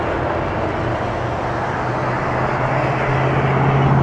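Highway traffic passing: a steady rush of tyre noise, with the low engine hum of a heavy truck growing louder toward the end.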